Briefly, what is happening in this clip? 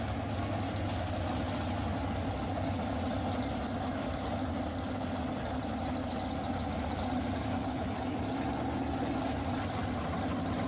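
Drag-racing muscle-car engines.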